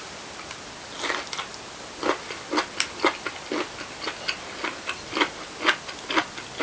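Someone chewing a bite of grilled bamboo shoot, a series of short crisp crunches about twice a second that start about a second in and stop near the end.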